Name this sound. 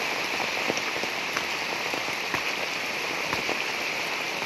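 rain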